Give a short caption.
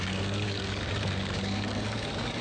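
Steady city street traffic noise with a vehicle engine running.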